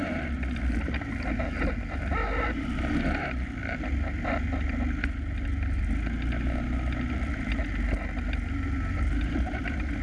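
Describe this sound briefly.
All-terrain vehicle (quad) engine running under way with a steady low rumble.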